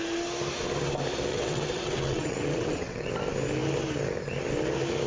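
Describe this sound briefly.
Electric hand mixer switched on and beating cake batter in a glass bowl.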